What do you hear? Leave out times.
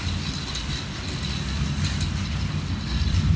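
Approaching thunderstorm at night.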